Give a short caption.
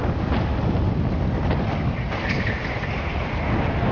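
Go-kart driven at racing speed on an indoor track, heard from on board: steady drive noise and tyre rumble mixed with heavy wind on the microphone, with brief high squeals in a few corners.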